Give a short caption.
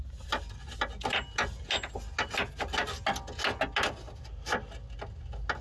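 Steel bolts and small metal parts clinking and clicking as they are handled, an irregular string of sharp clicks.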